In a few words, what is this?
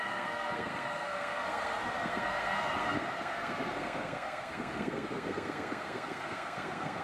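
motor grader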